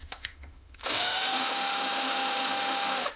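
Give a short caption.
Cordless drill-driver backing out slotted screws from a Buran snowmobile suspension wheel.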